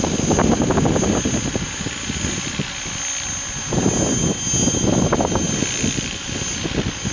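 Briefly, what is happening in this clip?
Radio-controlled model helicopter flying overhead, its rotor and motor noise swelling and fading as it manoeuvres, with a thin high whine on top.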